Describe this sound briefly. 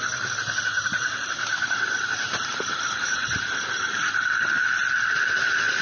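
Crickets trilling in grass.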